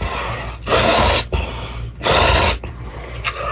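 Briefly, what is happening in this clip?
A person slurping Chapagetti black-bean noodles off chopsticks: three long, loud slurps.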